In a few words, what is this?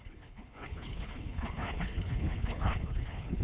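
stationary engine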